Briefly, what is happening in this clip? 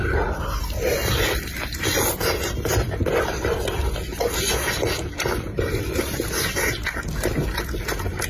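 Close-up, irregular wet chewing and lip-smacking with short clicks as a person eats a sticky, sauce-glazed chicken wing stuffed with glutinous rice.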